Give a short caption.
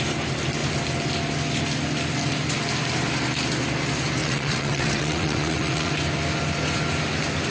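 A ship's engines drone steadily as a deep, even hum, under a constant hiss of wind and sea wash on the open deck.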